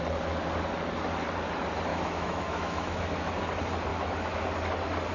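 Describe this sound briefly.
Diesel dump truck's engine running steadily while its hydraulic hoist raises the bed to tip out a load of sand.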